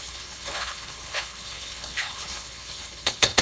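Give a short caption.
Onions, green pepper and tomato paste frying in a pot with a steady sizzle, stirred with metal tongs that click against the pot.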